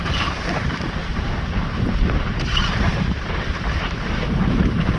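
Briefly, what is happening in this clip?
Wind buffeting the microphone of a moving skier, over the steady hiss of skis gliding on groomed snow.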